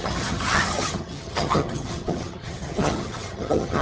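A fabric carry bag being handled and zipped: irregular short rustles and scrapes of cloth, the loudest near the end.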